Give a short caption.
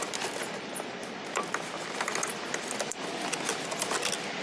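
Scattered light clicks and rattles of plastic wiring-harness connectors and wires being handled, with a few sharper clicks.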